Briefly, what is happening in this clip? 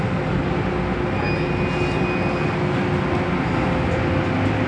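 Inside an MTR M-Train car as it pulls out of a station: a steady rumble.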